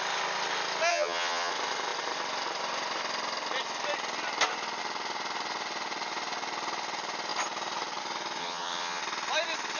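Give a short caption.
Wheel Horse 701 garden tractor's single-cylinder Kohler engine running steadily as the tractor drives with its plow.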